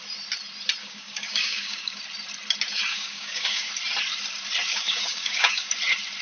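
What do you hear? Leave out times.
A metal spatula scraping and clattering against a metal wok while stirring chicken curry pieces as they fry.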